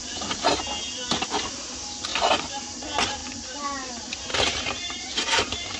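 Long metal tongs scraping and clinking through hot ash and embers in a brick hearth, raking ash over roasting corn cobs, in irregular scrapes and clicks.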